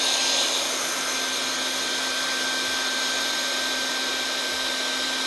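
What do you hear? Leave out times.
Hot-air plastic welding gun blowing steadily while welding HDPE sheet along a seam: an even rush of hot air with a steady high whine from its blower.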